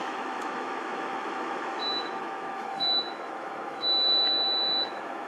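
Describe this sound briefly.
NuWave double induction cooktop beeping as its cook timer runs out.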